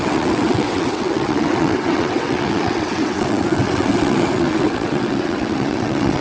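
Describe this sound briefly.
Ocean surf breaking on the shore.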